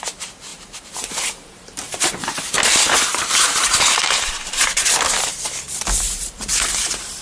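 Sheets of paper being handled and shuffled as folded journal pages are rearranged: soft rustling and light crinkling, quiet at first and louder from about three seconds in.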